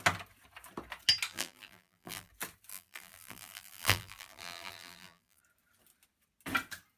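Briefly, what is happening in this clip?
Old wall boarding being prised and pulled off by hand: irregular cracks, knocks and scraping.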